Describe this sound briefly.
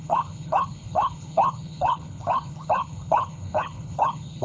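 White-breasted waterhen (ruak-ruak) call played as a trapping lure.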